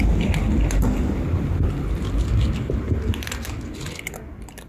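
Several cats crunching dry kibble from paper plates, with many sharp crunches over a low rumble. The sound fades away near the end.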